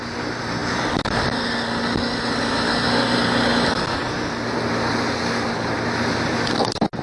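Johnson 90 hp outboard motor running at speed, with a steady hum under the rush of wind and water as the boat planes. A brief sharp knock comes near the end.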